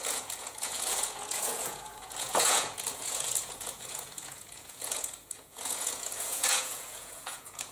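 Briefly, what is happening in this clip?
Clear plastic film crinkling and rustling as it is pulled off a ceiling fan blade.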